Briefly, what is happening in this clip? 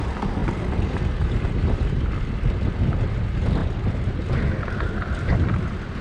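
Wind noise buffeting the microphone of a bicycle-mounted camera on the move, over the sound of street traffic.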